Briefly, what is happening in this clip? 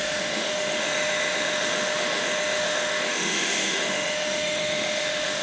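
Cordless electric dog clipper running with a steady hum as it trims a dog's coat.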